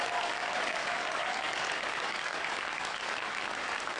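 Large audience of seated delegates applauding steadily.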